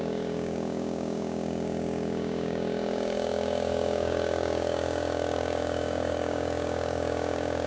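Ryobi RYI2322E inverter generator's engine running steadily under its full rated load of 1,800 running watts.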